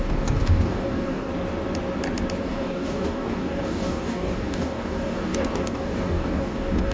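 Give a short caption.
Typing on a computer keyboard: scattered key clicks in short runs with pauses between, over a faint steady hum.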